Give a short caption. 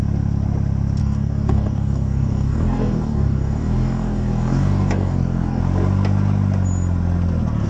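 Off-road rock buggy's engine running at low revs close by, a steady rumble whose pitch wavers up and down as the throttle is worked. Scattered light knocks and clatter sit over it.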